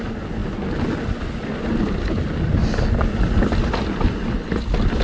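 Mountain bike rolling fast down a rocky dirt trail: a steady rush of tyre and trail noise with light scattered rattles, and wind on the microphone.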